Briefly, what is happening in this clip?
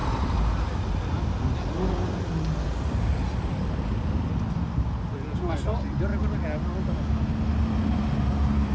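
City road traffic: cars driving past close by.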